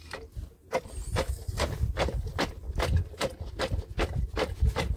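Steady rhythmic knocking, about two to three sharp strikes a second, starting about a second in, over a low rumble.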